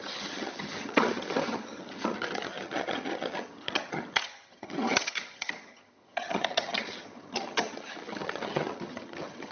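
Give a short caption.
A kitchen knife cutting through the tape on a cardboard box: irregular scratching, scraping and tapping of the blade on the cardboard.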